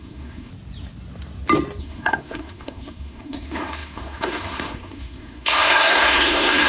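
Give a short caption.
Water poured into a large glazed clay basin holding carrots and other root vegetables, in two pours.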